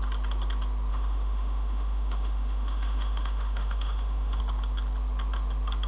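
Typing on a computer keyboard: a quick, irregular run of light keystroke clicks over a steady low hum.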